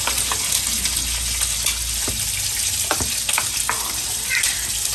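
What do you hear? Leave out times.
A metal spoon scraping and tapping on a wooden cutting board and a plastic tub as chopped fried pork is scooped into raw tuna kilawin and mixed. It makes scattered sharp clicks over a steady background hiss.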